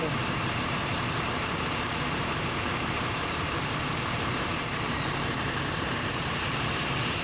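A parked coach bus idling close by, a steady, unbroken drone.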